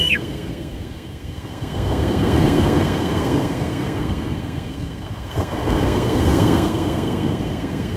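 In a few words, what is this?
ocean waves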